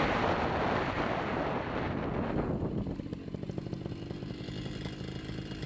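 Paramotor engine and propeller running, with rushing air on the microphone, during the final low approach. About two seconds in it throttles back to a quieter, steady note as the pilot comes down to land.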